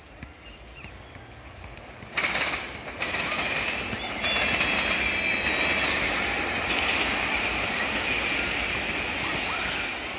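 SEPTA Regional Rail electric commuter train passing close by, a steady rushing of wheels on rail that swells about two seconds in and stays loud as the cars go past.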